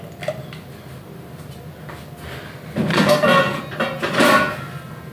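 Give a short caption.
Hard objects clattering and knocking together as they are handled, in two bursts.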